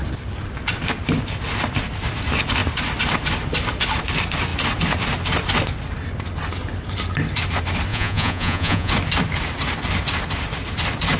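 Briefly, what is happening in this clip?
A cotton pad rubbing over the shroud of an Nvidia Quadro NVS 420 graphics card, soft and even.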